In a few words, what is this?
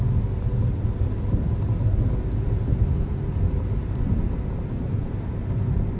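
ambient noise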